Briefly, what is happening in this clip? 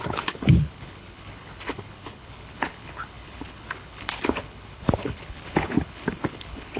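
Ragdoll kittens playing with a feather wand toy and a ball on a woven rug: irregular soft thumps, scratches and rustles of paws and toys.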